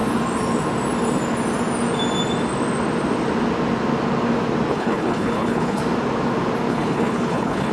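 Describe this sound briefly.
Tokaido Shinkansen train coming to rest and standing at the platform, its electrical equipment giving a steady hum with several constant tones.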